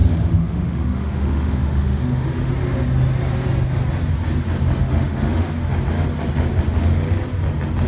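Motorboat engines running hard as stunt boats race through the water, over the rush of their wakes and spray, with a quick run of sharp cracks near the end.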